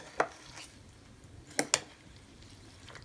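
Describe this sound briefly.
A metal fork stirring a creamy fruit salad in a glass bowl.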